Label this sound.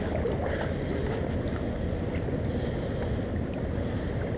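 wind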